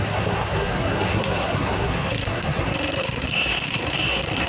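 Fishing reel's clicker ratcheting rapidly as line pays out while the outrigger halyard is hauled, in two spells: a short one just after halfway and a longer one from about three seconds in, over a low steady hum.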